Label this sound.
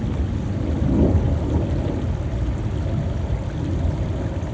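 running water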